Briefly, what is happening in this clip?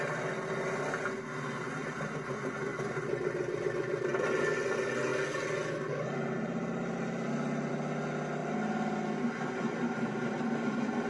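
Sampled Sherman tank engine sound from a Beier SFR-1-HL sound module, played through the RC model's speaker. It runs steadily.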